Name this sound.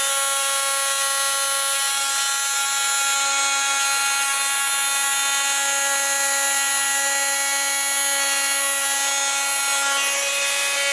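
sander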